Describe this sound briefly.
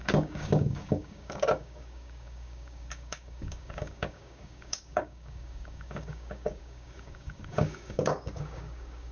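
Plastic housing of an AUKEY SH-PA1 smart plug crinkling and clicking as its glued lid is pried apart at the seam, the sound of the joint starting to give way. Irregular sharp cracks.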